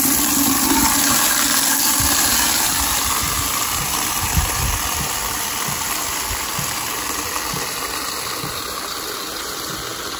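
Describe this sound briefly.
Water running into a bucket as it fills.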